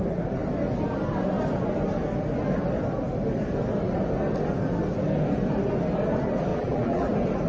Airport Terminal Boarding Area Departure Lounge Ambience, 5.1 sound
passenger, field-recording, airplane, trip, airport, jet, traveler, transport, tourist, environment, hall, international, travel, journey, aircraft, person, departure, vacation, ambience, plane, terminal, train, tourism, ambient, binaural, baggage, indoor, speech, arrival, record